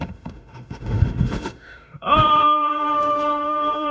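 Cardboard box being handled and its lid lifted, rustling. A little over two seconds in, a man's voice comes in holding one long sung 'aaah' at a steady pitch, a reveal fanfare as the contents come into view.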